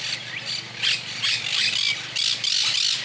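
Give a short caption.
Monk parakeets calling: rapid, harsh squawking chatter in long runs, the begging of a fledgling being fed regurgitated food by an adult.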